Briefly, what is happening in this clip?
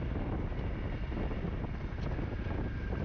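Motorcycle engine running under the rider.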